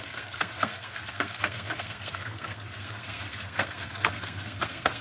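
Stainless steel wire whisk beating an egg and cream custard mix in a plastic bowl, its wires clicking and tapping against the bowl in quick, irregular strokes, about two to three a second. A steady low hum runs underneath.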